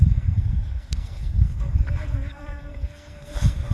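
A flying insect buzzing close by as a steady drone for about a second and a half in the middle, over a low rumbling noise on the microphone.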